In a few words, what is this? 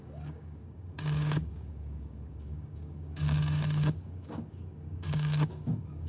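arc welder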